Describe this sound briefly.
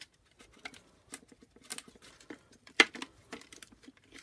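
Plastic parts of a Shark vacuum power nozzle and screwdrivers being handled on a wooden bench: scattered clicks, taps and light rattles.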